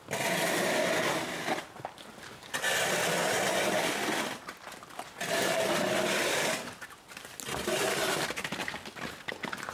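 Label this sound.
moose chewing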